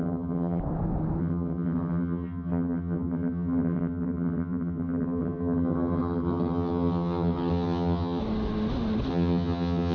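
Racing snowmobile engine running steadily, its pitch wavering up and down about twice a second.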